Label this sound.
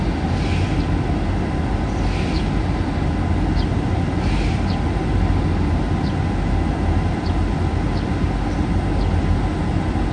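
rumble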